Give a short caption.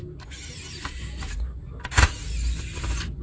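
Small clicks, knocks and rubbing of a scale model car's parts being handled and fitted together, with a small precision screwdriver driving the screws that hold the body to the chassis.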